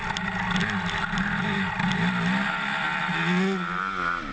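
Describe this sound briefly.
Honda CRF motocross bike's single-cylinder four-stroke engine being ridden hard, its pitch rising and falling again and again as the throttle opens and closes through the corners and jumps.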